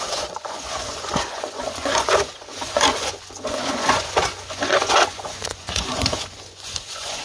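Rustling and crackling of low bilberry shrubs and twigs as wild blueberries are picked, coming in irregular bursts, loudest around the middle.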